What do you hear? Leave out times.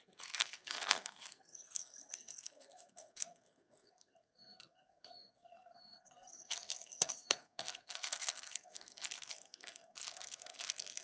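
Rustling and crinkling of packets and tent nylon being handled at close range, in irregular bursts broken by sharp clicks.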